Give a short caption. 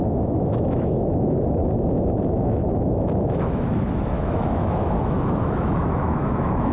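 Motorcycle riding with wind and road noise over the engine.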